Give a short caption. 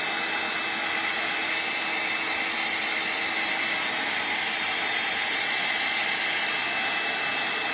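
Handheld craft heat tool blowing steadily: an even rush of hot air with a faint steady hum. It is drying water-sprayed oxide ink on a stamped card.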